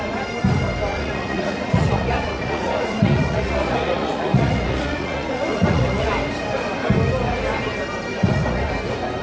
Pl. Polig Montjarret, Lorient, França - Ambiance Festival Interceltique and beer
ENG: Ambience of a bar during the Festival Intercletique in Lorient (Britanny-France). While having a beer, a "bagad" passes by. Recorder: Samsung Galaxy S6 and Field Recorder 6.9.
FR: Ambiance dans un bar en plein air pendant le Festival Interceltique. Pendant la bière, un "bagad" passe par la place.
13 August 2021, 18:00